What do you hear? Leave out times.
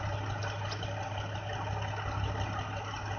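New Holland combine harvester's engine running steadily with its unloading auger working as it empties rice grain into a lorry.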